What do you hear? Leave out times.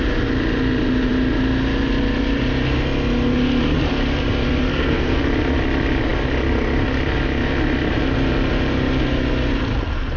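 Kawasaki KLX300 dirt bike's single-cylinder four-stroke engine running under way, its pitch rising and falling with the throttle.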